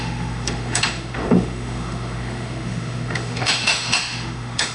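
Sharp metallic clicks and clinks, about seven of them in two clusters, as a press ram drives the inner pinion bearing race home into a Nissan R200 differential case through the old race used as a pusher. A steady low hum runs underneath.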